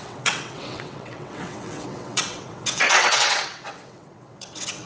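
Small metal pieces clinking: a few sharp clicks, then a louder jangling rattle lasting under a second about three seconds in, with more clicks near the end.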